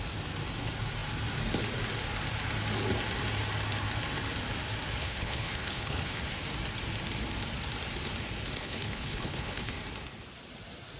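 Model railway train, a D51 steam locomotive model hauling hopper wagons, rolling past on the track: a steady hiss and rattle of small wheels on the rails, with a low hum a few seconds in. It drops away sharply about ten seconds in as the last wagon passes.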